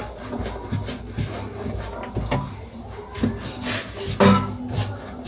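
Hands rolling a ball of dough into a log on a wooden chopping board: soft rubbing with scattered light taps. There is one sharper, louder knock about three-quarters of the way in.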